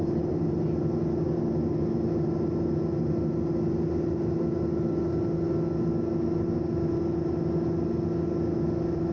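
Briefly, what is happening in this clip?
Turboprop airliner's engine and propeller running steadily at taxi power after landing, heard from inside the cabin beside the engine: a loud, even hum with a strong low pitch.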